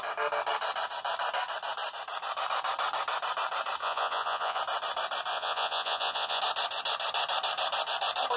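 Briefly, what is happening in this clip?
Spirit box radio sweeping through stations: a steady hiss of static, finely chopped by the rapid station stepping.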